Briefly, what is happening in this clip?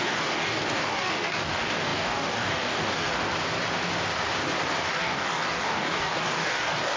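OO gauge model trains running on the layout's track: a steady rolling rattle of small wheels over the rails mixed with the locomotive motors.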